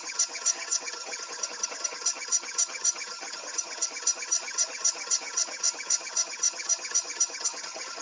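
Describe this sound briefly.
Computer-controlled engraving machine working on a fountain pen barrel clamped in its jig.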